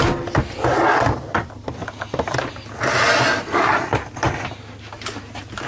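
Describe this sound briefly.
Plastic parts of a Shark Navigator NV201 upright vacuum being handled and pulled apart: irregular clicks, knocks and plastic-on-plastic scraping in several short spells, with the vacuum's motor not running.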